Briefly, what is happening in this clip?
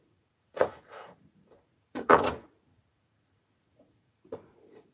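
Kitchen knife cutting through food and knocking on a wooden cutting board, in sharp irregular strikes, some single and some in quick pairs.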